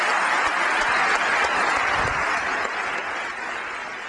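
Large audience applauding, steady at first and then dying away over the last second or so.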